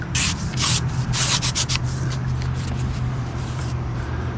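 Rubbing and scratching noises in short bursts, several in the first four seconds, over a steady low hum.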